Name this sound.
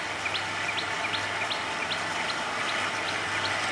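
bird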